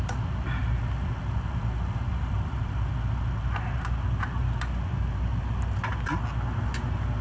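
Murray Feiss ceiling fan motor running with a steady low hum, while several sharp clicks sound from its switches being worked, the loudest about six seconds in, as the reverse function is tried.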